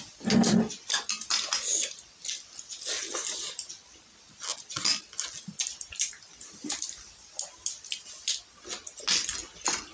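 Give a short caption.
Close-up eating sounds: a person mixing rice by hand on a plate and chewing, with many small wet clicks.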